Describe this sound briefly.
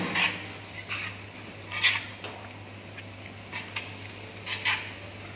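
A metal kottu blade scraping and clinking on a flat-top griddle as chopped roti and vegetables are tossed and mixed, with a light sizzle. The strokes come a few at a time, irregularly, not as steady rapid chopping.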